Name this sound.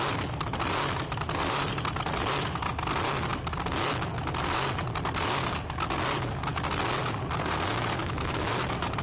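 dragster engine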